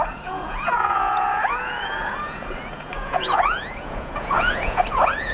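Killer whales calling underwater: a longer wavering call about half a second in, then a run of short calls that sweep sharply up and down in pitch, several overlapping.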